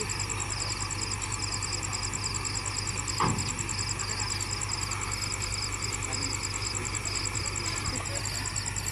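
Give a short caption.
Railway crane's engine running with a steady low hum under the continuous trilling of night insects.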